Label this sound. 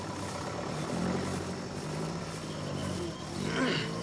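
truck engine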